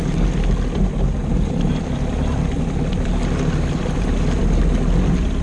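Jet ski engine running under way, a loud, steady low drone, with wind on the microphone.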